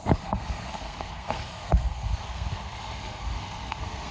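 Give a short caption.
Shallow river water rushing steadily over a rocky bed.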